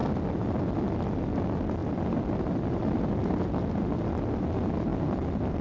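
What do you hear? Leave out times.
Jet engines of a Boeing 737 heard inside the cabin over the wing as the airliner lines up and starts its takeoff roll: a steady rumble.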